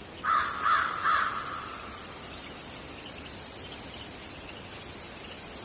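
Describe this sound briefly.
Morning swamp ambience.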